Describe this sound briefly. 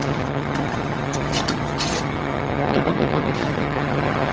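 City bus and street traffic noise.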